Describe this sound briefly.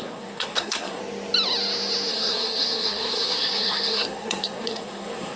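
Budgerigar vocalising quietly to herself: a few sharp clicks.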